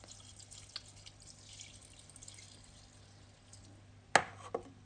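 Rinse water trickling and dripping as it is poured off glutinous rice in a tilted stainless steel pot. A single sharp knock comes a little over four seconds in, with a lighter one just after.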